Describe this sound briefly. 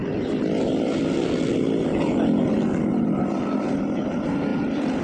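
Steady rumble of road traffic.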